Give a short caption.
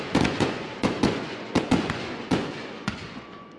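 Aerial fireworks shells launching and bursting in a rapid, continuous barrage.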